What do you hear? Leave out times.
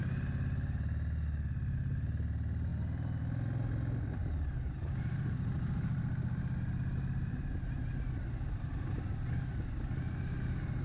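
Triumph Bonneville Street Twin's 900 cc parallel-twin engine running under way at low road speed, its revs rising and falling, heard from on the bike.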